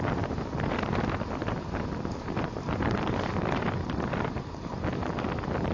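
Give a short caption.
Wind rushing over the microphone of a camera on a racing bicycle ridden at speed: a loud, steady roar that surges and flutters rapidly.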